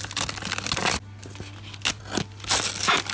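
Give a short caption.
Taped newspaper wrapping being torn and peeled off a cardboard box, the paper tearing and crinkling in irregular strokes.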